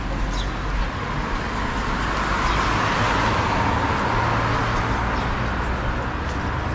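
A car passing along the street: its road noise swells to a peak about halfway through and then eases off, over a low rumble.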